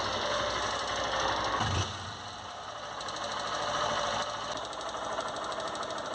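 Honda 160's single-cylinder air-cooled engine idling with a valve-train tick. The valves are adjusted, so the owner puts the noise down to side play in the rocker arms, a chronic fault of the 160.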